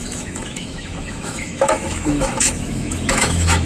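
Handling noise from an old bicycle as it is moved and turned: one sharp click a little before two seconds in, then a few lighter knocks.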